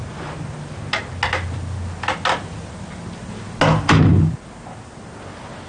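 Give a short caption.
Door sounds.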